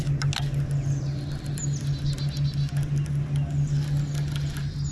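Baitcasting reel being cranked to retrieve a swimbait, a soft rapid ticking over a steady, low, pulsing hum. There is one sharp click a little before half a second in, and a few high bird chirps.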